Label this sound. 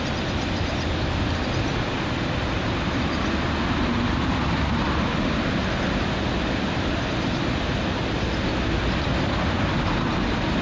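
traffic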